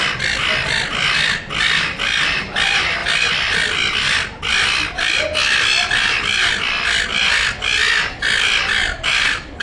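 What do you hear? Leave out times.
Silver gulls squabbling, calling over and over in short calls in quick succession.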